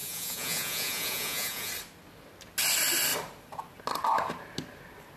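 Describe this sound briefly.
Aerosol slime-activator spray hissed onto the hands.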